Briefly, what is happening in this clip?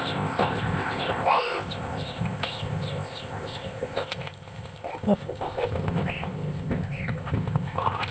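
Yard ambience of birds chirping rapidly and chickens clucking.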